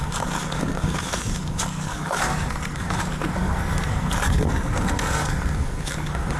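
Small boat's motor running steadily at low speed, a low even hum, with wind on the microphone. A single thump comes a little under four and a half seconds in.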